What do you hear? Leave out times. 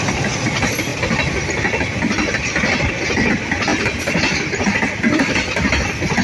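Freight train tank cars rolling past, their steel wheels clicking and clanking over the rail joints in a steady stream over a continuous rolling rumble and hiss.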